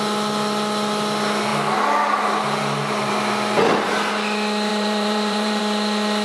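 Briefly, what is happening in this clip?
Hydraulic winch and its hydraulic drive running steadily under a heavy steel-plate test load as the load is lowered. It makes a constant hum of unchanging pitch.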